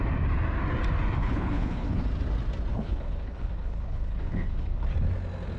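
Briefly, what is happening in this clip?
Heavy road vehicle running close by: a steady low engine rumble.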